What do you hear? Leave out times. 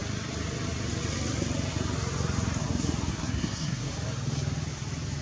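A motor running.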